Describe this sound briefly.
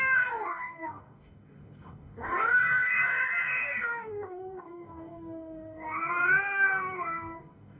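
Grey domestic cat yowling in long, drawn-out meows that waver in pitch.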